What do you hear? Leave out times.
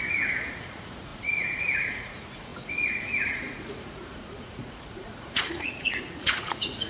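Small birds calling in bursts of quick, high chirps that slide down in pitch.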